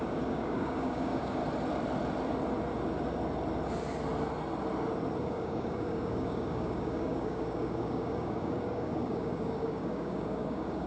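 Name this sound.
electric train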